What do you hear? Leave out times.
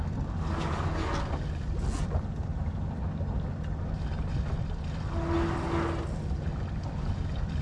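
Wind buffeting the microphone in a steady low rumble aboard a sailboat under way downwind, with the wash of water along the hull rising in a few brief splashing rushes.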